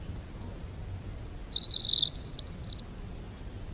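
A small songbird gives a short burst of high chirps and trills, with one higher whistled note dropping in pitch, lasting about a second from just under two seconds in.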